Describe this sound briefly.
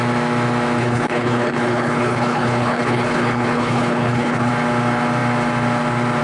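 Emerson microwave oven running: a steady electrical hum with a light, even pulsing underneath.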